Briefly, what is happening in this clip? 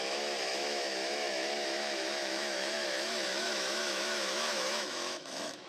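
Modified pulling pickup's engine at full throttle dragging the weight-transfer sled.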